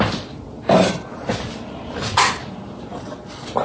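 A few short knocks and clinks of glazed stoneware pots being handled and set down while a kiln is unloaded, the loudest about a second in.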